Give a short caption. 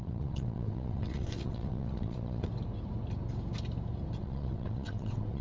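A man biting into and chewing a slice of pizza, with scattered soft crunching clicks, over a steady low hum from the inside of a car.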